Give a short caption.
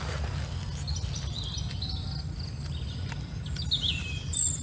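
Birds chirping on and off with short, high, sliding calls, over a steady low background hum.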